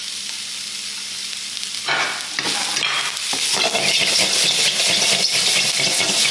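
Vegetables and mushrooms sizzling in a hot wok while being stirred and tossed. The sizzle grows louder about one and a half seconds in, with rapid repeated scrapes and clatters of the stirring against the wok.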